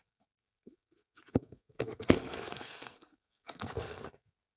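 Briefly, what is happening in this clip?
Camera handling noise on a tiled floor.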